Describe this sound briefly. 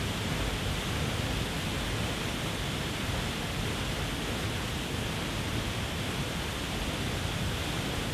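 A waterfall crashing into its plunge pool: a steady, unbroken rush of falling and churning water, deepest and heaviest in the low end.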